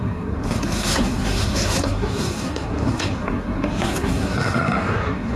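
Paper instruction leaflet rustling as it is handled and unfolded, with several sharp crackles of the paper, the loudest near the end. A low steady hum runs underneath.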